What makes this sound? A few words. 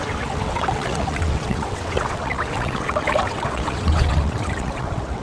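stream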